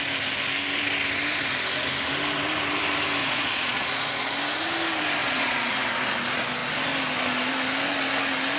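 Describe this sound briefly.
Modified pulling tractor's engine running flat out as it drags the sled down the track.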